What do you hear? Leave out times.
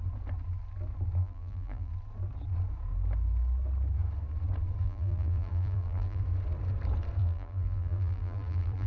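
A car driving on a wet road, heard from inside the cabin: a steady low rumble of road and engine noise.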